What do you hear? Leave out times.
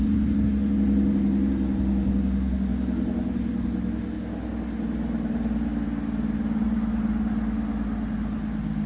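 An engine running steadily at a nearly constant pitch.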